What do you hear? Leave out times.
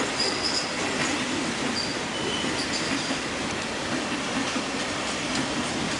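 Freight train's wagons rolling past steadily: a continuous rumble and clatter of steel wheels on the rails.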